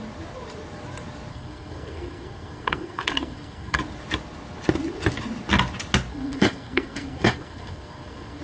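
Sharp plastic clicks and taps as a small two-port USB board is handled and pressed into a slot in a 3D-printed plastic case. There are about a dozen, starting about two and a half seconds in, and the loudest two come near the end.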